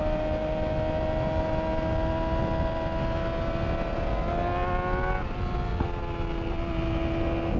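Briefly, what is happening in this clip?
A vehicle engine running hard at speed, its pitch climbing, dropping and climbing again several times as it accelerates, changes gear and eases off, over a steady rush of wind.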